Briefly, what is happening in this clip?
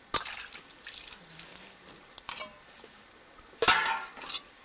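Stainless-steel platters, cups and a copper water jug being washed by hand, scrubbed with ash and rinsed with poured water: metal clinks and clatters, with splashing water. The clatters come in scattered clusters.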